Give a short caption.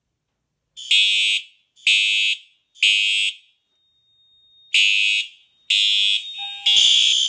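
Fire alarm horns sound after a Pyrotronics MS-5 manual pull station is pulled.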